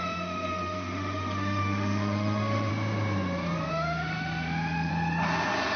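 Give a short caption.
Fire truck siren wailing over a low hum.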